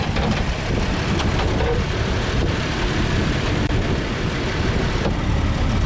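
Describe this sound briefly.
Jeep Wrangler TJ Rubicon's 4.0-litre straight-six idling with the hood open.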